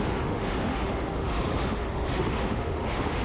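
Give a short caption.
Level-crossing alarm ringing as a container freight train hauled by an EF210 electric locomotive approaches.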